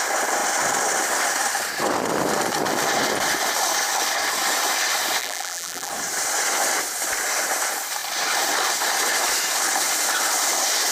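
Snowboard sliding and scraping over hard-packed, crusty snow, with wind rushing over the goggle-mounted camera's microphone. The scrape grows louder for a second or so about two seconds in.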